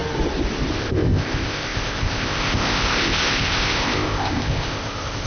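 Heavy rain pouring down onto a street, with thunder rumbling and a louder low thump about a second in.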